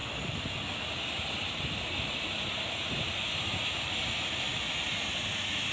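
MAN tipper truck driving past close by, its diesel engine running, over a steady high hiss; the sound swells as the truck comes nearest and eases off near the end.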